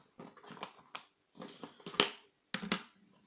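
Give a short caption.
Irregular clicks, taps and clatter of hands at work: a plastic compartment box being handled and a brass lock cylinder and metal tools such as a plug follower being picked up and set down, as the picked lock is taken apart.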